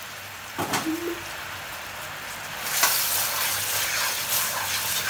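Brown syrup bubbling and sizzling in a wok, with a wooden spatula scraping and stirring through it from about halfway. About a second in, a brief knock with a short low hooting tone stands out as the loudest sound.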